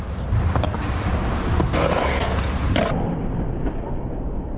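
Skateboard wheels rolling over concrete with a steady low rumble and a few light clacks of the board. A louder rough noise lasts about a second, starting around two seconds in.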